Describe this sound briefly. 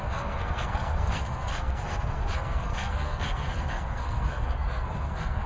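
Two French bulldogs playing tug with a rope toy: many short, sharp breathy and scuffling sounds from the dogs over a steady low rumble.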